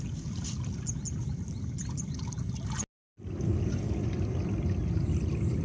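Water trickling and splashing in a shallow ditch over a steady low rumble; the sound cuts out completely for a moment about two and a half seconds in, then the low rumble goes on.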